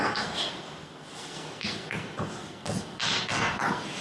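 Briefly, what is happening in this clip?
Chalk writing on a chalkboard: an irregular run of sharp taps and short scratches as the letters are formed.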